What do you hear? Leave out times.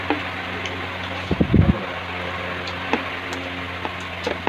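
Eating sounds.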